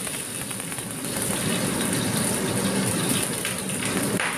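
Chopped garlic and onion sizzling in hot olive oil in a wok, a steady crackling fry.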